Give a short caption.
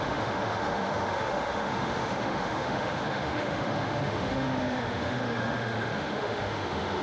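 Detroit Diesel Series 60 diesel engine and Allison B500R automatic transmission of a 2002 Neoplan AN-460 articulated bus running steadily, with a whine that slides down in pitch a few times.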